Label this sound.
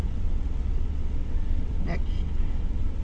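truck engine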